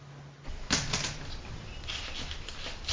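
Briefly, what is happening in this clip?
A knife peeling the skin off green bananas.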